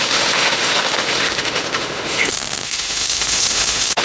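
A hand mixing a thick, wet batter of grated zucchini and flour in a plastic bowl: soft squelching and crackly rustling, with one louder rustle and bump about two and a half seconds in.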